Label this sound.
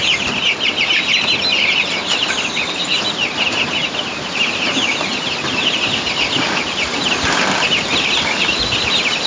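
chicks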